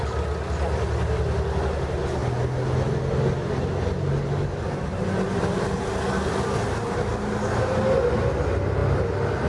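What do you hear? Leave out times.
FS ALn 663 diesel railcar pulling away.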